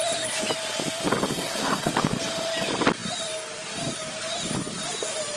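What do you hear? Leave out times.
Concrete pump running with a steady high whine.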